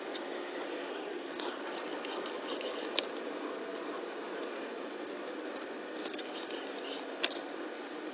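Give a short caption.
Masking tape and decal transfer film being peeled off and handled on an outboard motor hood, making intermittent crinkles and crackles.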